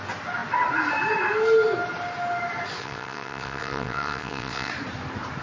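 A rooster crowing once, starting about half a second in and lasting about two seconds, over a low steady hum.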